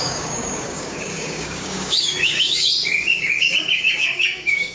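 Green leafbird (cucak ijo) singing a rapid run of chirping notes that starts about two seconds in, over a low background noise.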